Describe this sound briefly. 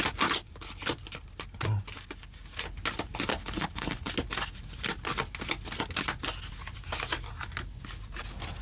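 A deck of tarot cards being shuffled by hand: a long run of quick card clicks and flutters.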